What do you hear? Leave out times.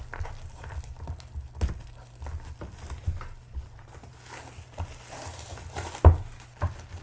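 Clear plastic shrink-wrap crinkling as it is pulled off a long cardboard kit box, with the box knocking on a wooden table as it is handled. There are many small clicks and several sharp knocks.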